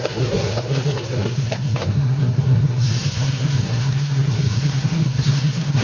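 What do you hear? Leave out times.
Food sizzling as it is stir-fried in a hot wok in a Chinese-restaurant kitchen, with a steady low roar underneath and scattered clicks of utensils against the pan.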